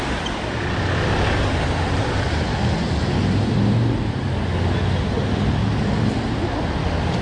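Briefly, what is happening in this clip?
Road traffic on a wet city street: a steady wash of engines and tyres on the wet road.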